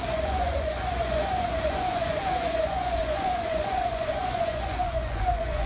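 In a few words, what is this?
siren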